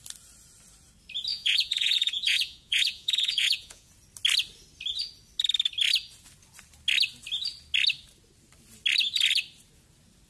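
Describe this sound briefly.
Female prenjak, a rufous-headed tailorbird, calling from its cage.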